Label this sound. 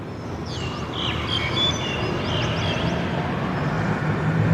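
traffic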